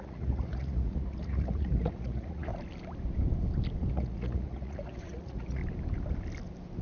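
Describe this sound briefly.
Kayak paddle strokes dipping and splashing in calm water, with scattered sharp clicks and knocks.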